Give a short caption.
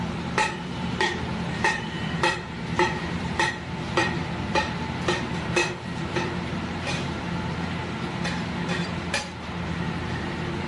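Metal spatula chopping a block of butter on a large flat pav bhaji tawa.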